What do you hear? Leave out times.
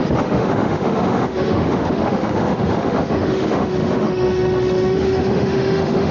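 Motorboat engine running steadily at cruising speed, a constant drone with a held pitch, with wind buffeting the microphone.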